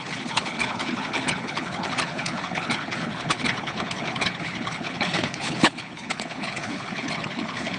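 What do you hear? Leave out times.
Stover hit-and-miss stationary gas engine running.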